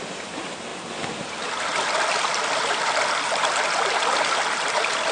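Shallow forest stream babbling over stones: a steady rush of running water that grows a little louder about a second in.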